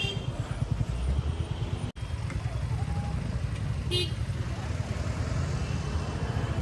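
Motorcycle riding through traffic, heard from a helmet-mounted camera: a steady low rumble of engine and wind on the microphone, with a short high-pitched beep about three and a half seconds in.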